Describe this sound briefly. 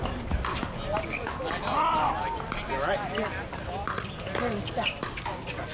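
Pickleball paddles hitting the plastic ball in rallies.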